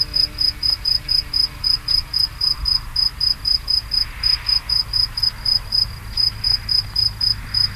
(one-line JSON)
{"title": "Niévroz, Locusts near the Henri Bridge - Criquets vers le Pont Henri", "date": "2011-04-30 16:25:00", "description": "Niévroz, Locusts near the Henri Bridge.\nCriquets vers le Pont Henri.", "latitude": "45.83", "longitude": "5.07", "altitude": "183", "timezone": "Europe/Paris"}